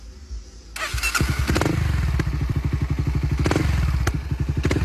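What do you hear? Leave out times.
Honda Twister's single-cylinder 250 cc engine revved hard and held on the rev limiter, the exhaust note chopped by repeated sharp cuts and crackles as the limiter bites.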